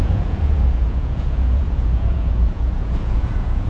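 Street traffic: a steady low rumble of passing vehicles with road noise.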